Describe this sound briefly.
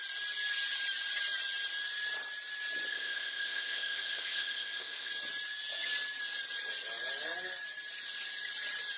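Handheld rotary tool running at high speed with a thin cut-off disc working on a car gear shift knob: a steady high-pitched whine with a grinding hiss.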